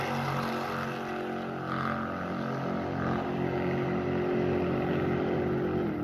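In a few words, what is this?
jet boat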